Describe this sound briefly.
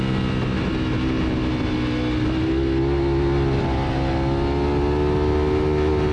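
Ducati Panigale V4's V4 engine heard onboard at track speed in a high gear, with steady wind rush.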